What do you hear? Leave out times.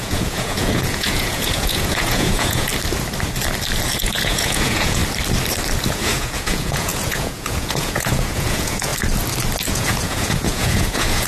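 A toothless Cavalier King Charles spaniel gumming a dental stick: irregular chewing clicks and soft crunches throughout.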